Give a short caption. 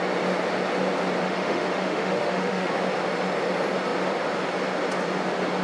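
Jet engines of a taxiing airliner.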